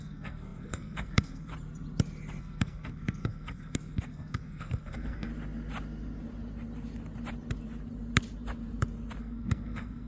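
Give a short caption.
Football being juggled.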